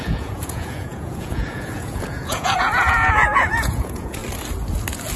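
A coyote's high, wavering call, about a second long, comes near the middle over low rustling from movement through dry brush.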